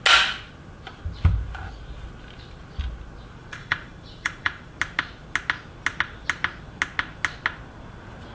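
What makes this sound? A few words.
button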